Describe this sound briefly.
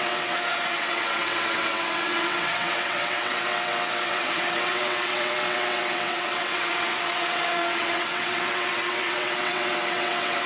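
Router motor on a home-built CNC router running at high speed as its bit carves a pine board, with a shop vac drawing dust through a hose at the cutter; a steady high whine over a rushing hiss, its pitch wavering slightly as the cut goes on.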